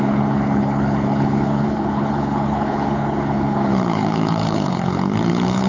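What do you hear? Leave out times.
VST Shakti MT 224-1D mini tractor's three-cylinder 22 hp diesel engine running steadily while it works a rotavator through wet paddy mud.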